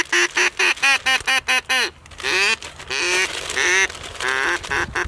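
Duck call blown in a fast run of quacks, about five a second, then, after a short break, a second, looser series of quacks.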